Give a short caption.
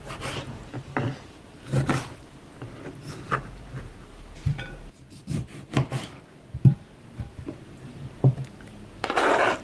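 Kitchen knife chopping lemon on a plastic cutting board.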